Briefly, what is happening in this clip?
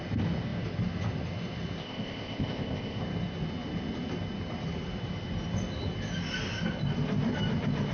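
Electric streetcar running, heard from the driver's cab.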